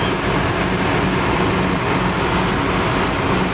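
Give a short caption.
Excavator diesel engine idling steadily, heard close up from the engine bay. It is kept running so its alternator charges the wet-cell battery.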